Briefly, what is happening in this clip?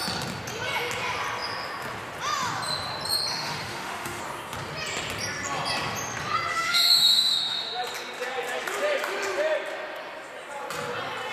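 A basketball bouncing on a hardwood gym floor, with knocks scattered through, under the voices of players, coaches and spectators in a large, echoing gym.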